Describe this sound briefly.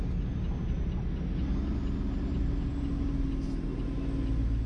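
Semi truck's diesel engine running, heard inside the cab, with a faint steady ticking of the turn signal.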